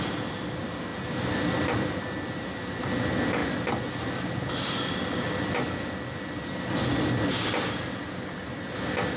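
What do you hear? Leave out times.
Hollow-ram hydraulic jack, driven by a hydraulic pump, pressing a V-belt pulley onto a screw compressor shaft. A steady mechanical din runs throughout.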